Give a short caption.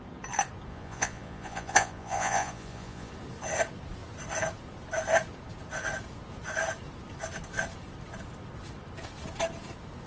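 Two steel parts of a mortar screwed together by hand.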